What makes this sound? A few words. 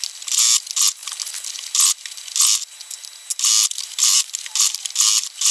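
sewing machine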